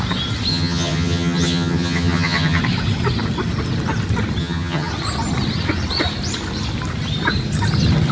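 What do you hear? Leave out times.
A flock of mallards and other ducks feeding on the water, keeping up a busy chatter of many short, overlapping calls.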